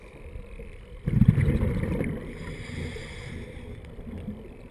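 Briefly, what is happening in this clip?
Scuba diver breathing through a regulator underwater.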